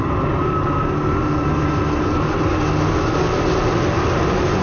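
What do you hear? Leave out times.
Dirt late model race car V8 engines running hard at speed, a steady loud drone whose pitch wavers slightly up and down.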